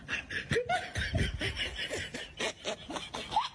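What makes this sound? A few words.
laughter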